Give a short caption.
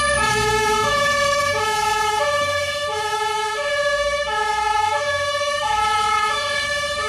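German two-tone siren (Martinshorn) on a fire engine, an HLF 20/24, sounding its alternating two notes as the truck drives past.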